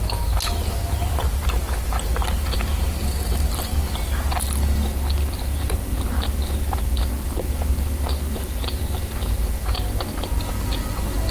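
Chewing, with many small wet mouth clicks and smacks, while eating fried tofu and tempeh with sambal and fresh vegetables, over a steady low hum.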